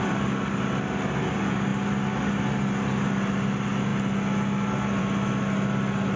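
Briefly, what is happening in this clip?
New Holland 7630 tractor's diesel engine running steadily under load while pulling a disc harrow, heard from the driver's seat.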